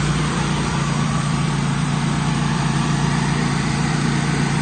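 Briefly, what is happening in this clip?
Wood-Mizer portable band sawmill running steadily, its air-cooled engine under load as the band blade saws along a pine cant.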